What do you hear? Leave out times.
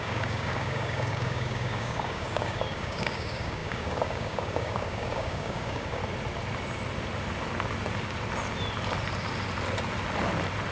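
Minivans moving slowly over a gravel drive and parking, a steady low engine hum with a light crackle of tyres on gravel.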